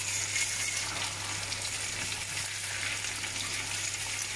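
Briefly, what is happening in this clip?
Eggs frying in oil in a pan.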